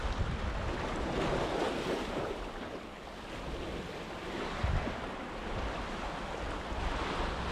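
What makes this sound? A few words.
ocean waves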